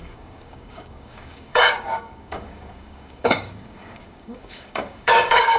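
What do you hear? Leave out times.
Metal spoon scraping and clinking against a frying pan and a baking tray while scrambled eggs are scooped into puff pastry cups: a few short clatters.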